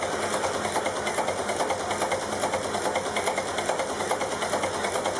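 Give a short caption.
Old MAN multi-cylinder diesel engine running steadily: an even, fast clatter of valve gear and firing knocks over a steady low hum.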